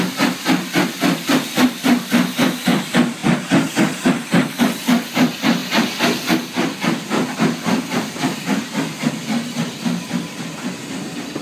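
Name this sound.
steam locomotive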